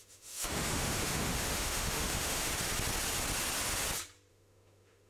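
Stovetop aluminium pressure cooker whistling: steam hisses loudly and steadily out of the weighted valve for about three and a half seconds, starting about half a second in and cutting off suddenly. This whistle is the sign that the cooker has reached pressure.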